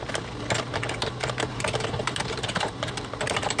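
Typing on a computer keyboard: a quick, uneven run of key clicks, several a second.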